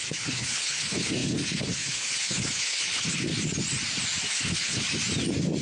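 A large flock of small birds chattering together in a dense, continuous din, with wind buffeting the microphone in irregular low gusts.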